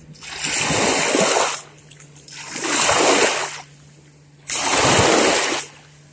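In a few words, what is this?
lake waves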